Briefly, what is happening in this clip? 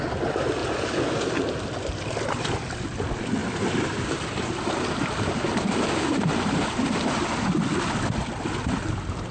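Muddy water splashing and sloshing as a baby Asian elephant plays, kneels and rolls in a shallow puddle, with irregular splashes throughout.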